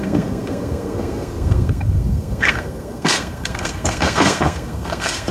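BMX bike riding a wooden ramp: a low tyre rumble, heaviest about one and a half seconds in, then a run of sharp knocks and rattles from the bike and ramp in the second half.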